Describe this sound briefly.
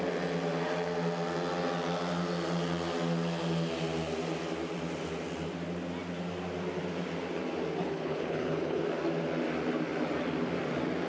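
Several speedway bikes' 500 cc single-cylinder methanol engines running at racing speed as the pack laps the track, a steady loud drone whose pitch bends gently up and down through the laps.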